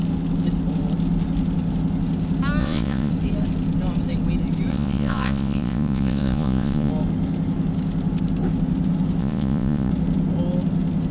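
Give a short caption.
Steady low drone of engine and road noise inside a moving vehicle's cabin at highway speed, with brief snatches of quiet talk now and then.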